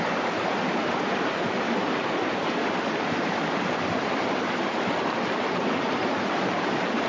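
Shallow creek riffle: fast water running over rocks, a steady even rush.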